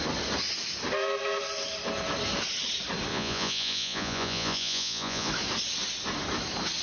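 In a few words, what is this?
steam locomotive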